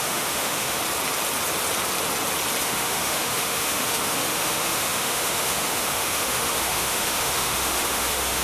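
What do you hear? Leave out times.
Steady hiss of rain-like falling water, even throughout.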